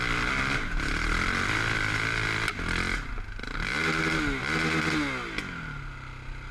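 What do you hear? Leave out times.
KTM 525 dirt bike's single-cylinder four-stroke engine running under load on a trail climb, its revs rising and falling with the throttle.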